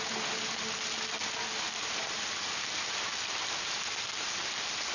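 Steady rain falling: an even hiss with scattered sharper ticks of single drops.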